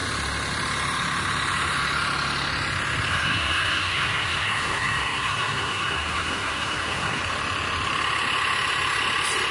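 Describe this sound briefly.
Fire engine's diesel engine running steadily as the truck rolls slowly past.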